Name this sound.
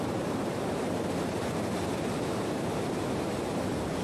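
wind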